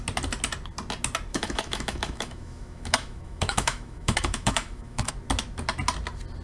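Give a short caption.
Typing on a computer keyboard: a couple of single key clicks.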